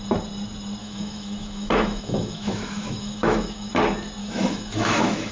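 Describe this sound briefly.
Pine box pieces set down and knocked on a tabletop.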